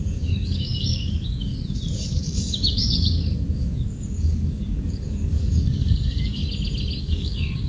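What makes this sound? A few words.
birds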